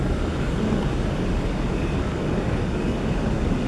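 Steady rushing noise of electric wall fans running, even and unbroken, with no distinct events.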